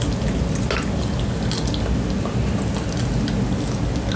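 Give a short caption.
Puppy gnawing on a chicken drumstick.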